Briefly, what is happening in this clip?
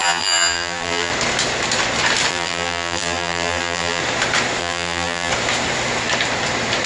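Metal kitchenware clanking.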